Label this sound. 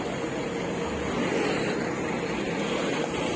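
bus engine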